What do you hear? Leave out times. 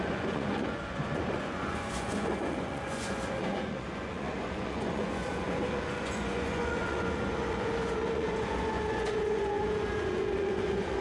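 Tokaido Line local electric train running and slowing, heard from inside the car: the wheels clack over rail joints and points, and a tone falls steadily in pitch as the train slows into a station.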